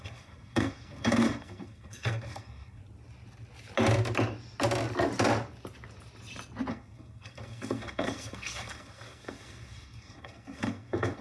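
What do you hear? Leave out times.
Rubber-gloved hands washing dishes in a sudsy stainless steel sink: water sloshing and dripping, with soft knocks and clinks of utensils and a glass.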